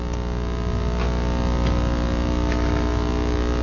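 Loud, steady electrical mains hum: a low buzz with many evenly spaced overtones, growing slightly louder.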